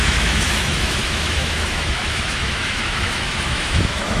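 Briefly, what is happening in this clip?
Road traffic passing on a town street.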